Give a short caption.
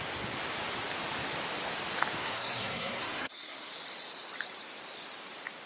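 Songbirds singing.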